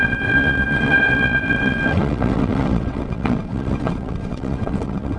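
Road and wind noise of a car driving slowly, heard from inside the car. For about the first two seconds a steady high-pitched tone sounds over it, then cuts off suddenly.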